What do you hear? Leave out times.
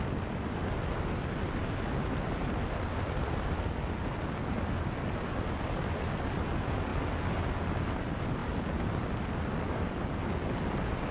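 Steady rush of wind over the microphone mixed with the steady drone of a light single-engine propeller plane's engine and propeller in flight.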